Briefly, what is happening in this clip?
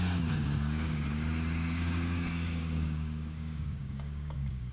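ATV engine running as it tows a rider in a tub across grass, its pitch dropping and coming back up several times.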